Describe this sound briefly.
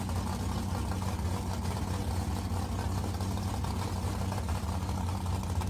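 Two drag cars sitting at the starting line with a steady low engine drone.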